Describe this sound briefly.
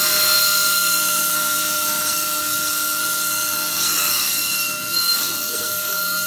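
Small electric RC helicopter (cHP 120 B, 120-size, on a 2S battery) flying circuits.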